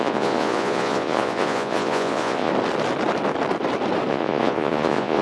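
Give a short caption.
Steady rushing wind noise on the microphone, with no calls or distinct events.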